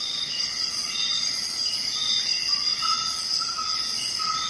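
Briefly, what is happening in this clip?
Steady high-pitched insect trill with short chirps repeating throughout, as of crickets.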